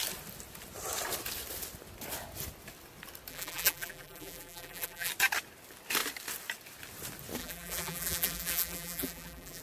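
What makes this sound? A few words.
branches snapping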